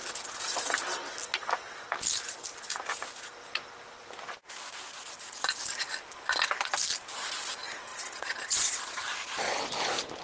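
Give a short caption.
Wooden cut-out letters being handled on a workbench: rubbing and scraping with light clacks.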